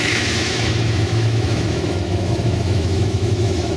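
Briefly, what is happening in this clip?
Muscle car engines rumbling as the cars creep past at low speed in a large indoor hall. A deep, steady exhaust rumble runs throughout.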